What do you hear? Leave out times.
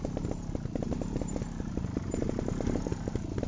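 Trials motorcycle engines running at low revs over rough ground, with frequent knocks and rattles from the bike over bumps.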